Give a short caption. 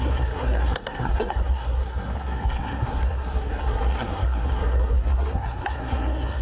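Mountain bike riding down a dirt forest trail, heard through an action camera's microphone: steady wind rumble and tyre noise on the dirt, with scattered sharp knocks and rattles as the bike goes over bumps.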